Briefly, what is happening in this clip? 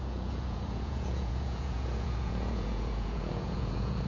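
Motorcycle on the move in road traffic: its engine running under steady wind and road noise.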